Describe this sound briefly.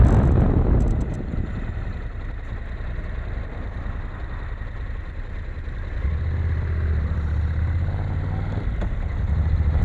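Wind noise over the bike-mounted camera's microphone and the riding noise of a Honda NC700X's parallel-twin engine while moving at speed.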